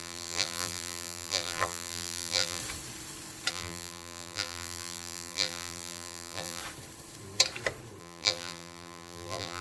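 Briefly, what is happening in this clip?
Vegetables and seafood sizzling in a wok as two wooden spatulas toss and stir them.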